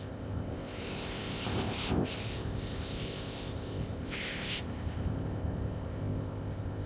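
Hands rubbing and pressing over a person's back and clothing during a massage: soft brushing swishes now and then over a low steady hum.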